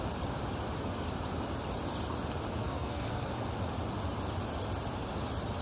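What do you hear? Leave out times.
Steady outdoor background with a continuous high-pitched insect chirring, like crickets, over a soft even hiss.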